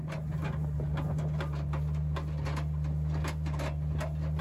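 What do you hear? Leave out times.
Compact articulated loader's engine running steadily.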